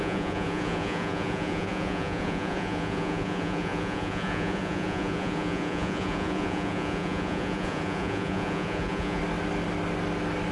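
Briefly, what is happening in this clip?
Microwave oven running with a steady hum from its transformer and cooling fan while it heats a BIC lighter. There are no pops or crackles: the lighter does not arc.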